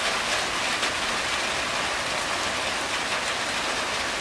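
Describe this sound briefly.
Steady rain falling on a corrugated tin roof, with water streaming off the roof's edge.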